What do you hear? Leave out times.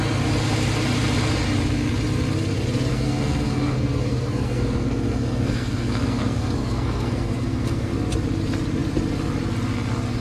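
Light aircraft's piston engine running steadily on the ground at an even speed.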